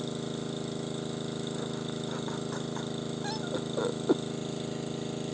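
A steady, even droning hum from a running motor, with a few brief faint sounds over it near the middle.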